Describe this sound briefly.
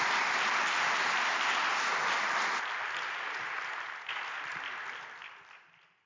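Audience applauding.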